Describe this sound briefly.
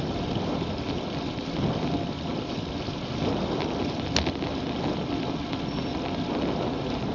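Wind rushing over a camera mounted on a road bicycle riding at speed, with steady road and tyre noise underneath.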